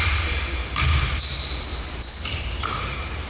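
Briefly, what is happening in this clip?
Basketballs bouncing on a hardwood gym floor, a few separate thuds that echo in the big hall.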